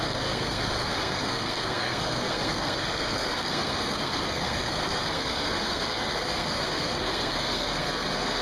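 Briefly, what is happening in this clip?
Heavy tropical rain pouring steadily onto a flooded road, a dense even hiss throughout.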